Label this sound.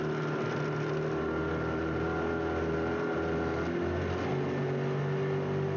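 outboard motor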